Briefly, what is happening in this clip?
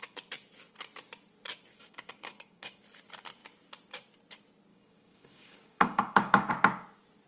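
Whole nutmeg rubbed on a grater over a metal pot: a long run of quick, irregular scraping strokes.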